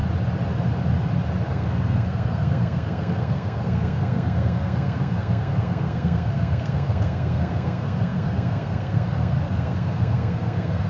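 Steady low hum of a running machine, even in level throughout, with two faint light ticks about seven seconds in.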